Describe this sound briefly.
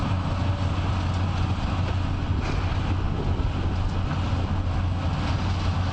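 Tracked mobile jaw crusher and its diesel engine running steadily.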